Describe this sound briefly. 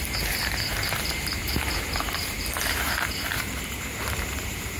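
Insects chirping in a steady, quick pulsed rhythm.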